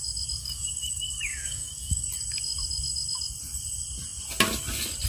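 Insects chirping: a steady high trill with short rapid chirps repeating every couple of seconds. A single sharp knock near the end, likely the bamboo trap being handled.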